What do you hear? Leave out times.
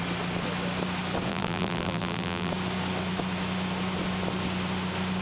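Motorboat running at speed: a steady engine drone under the rush of wind and churning water.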